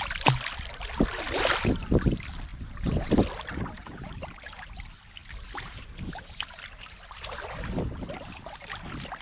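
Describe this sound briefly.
Sea kayak paddling on calm water.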